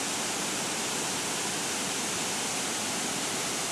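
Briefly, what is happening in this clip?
Steady rushing hiss of a thin waterfall falling down a rock face, constant and unbroken.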